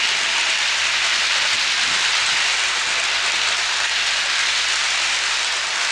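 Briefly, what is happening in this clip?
OO gauge model trains running on the layout track, a loud, steady rushing rattle of wheels and motors.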